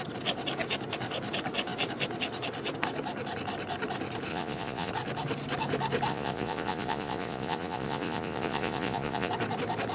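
Folding knife blade scraping the scratch-off coating on a paper redemption certificate, in rapid, continuous back-and-forth strokes.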